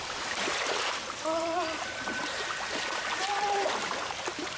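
Lake water splashing and swirling around a person's legs as he wades in up to his waist, with small irregular splashes throughout.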